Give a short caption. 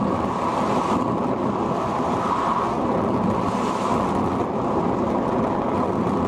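Steady rushing airflow and wind noise on the microphone of an RC sailplane's onboard camera in gliding flight.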